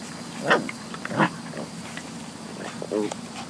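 Eight-week-old puppies making a few short vocal sounds as they play, mixed with a woman's brief exclamations of "oh". The sounds are short, loud and separate, coming about half a second in, again just after and once more near the end.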